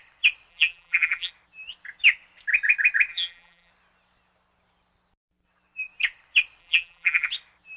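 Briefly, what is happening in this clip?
Bird chirping.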